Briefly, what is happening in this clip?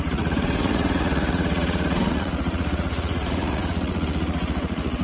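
Motorcycle engine running steadily, heard up close from the bike as it is ridden along a narrow dirt trail.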